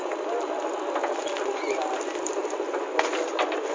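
JCB 3DX backhoe loader at work, its diesel engine and hydraulics running as the rear bucket scoops and spills loose soil and then swings: a steady crackling, clattering mechanical noise with scattered clicks and one sharper knock about three seconds in.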